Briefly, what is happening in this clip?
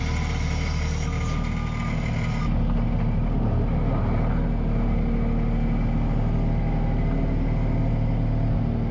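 Skid steer loader's engine running steadily, heard from the operator's seat.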